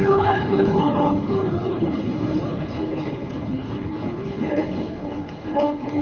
Cais da Ribeira, Porto, Portugal - Ribeira do Porto - Fado
Ribeira do Porto - Fado Mapa Sonoro do Rio Douro Douro River Sound Map
February 2014